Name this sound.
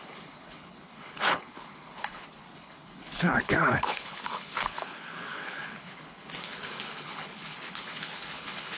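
shotgun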